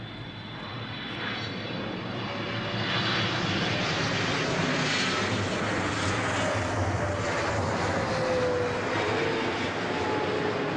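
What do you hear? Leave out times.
Boeing 777's twin turbofan engines on final approach.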